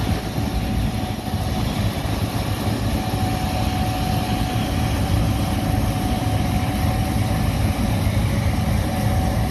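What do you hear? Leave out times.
Gleaner S67 combine harvester running steadily under load while harvesting soybeans: a low engine drone with a steady whine above it and a constant machinery rush.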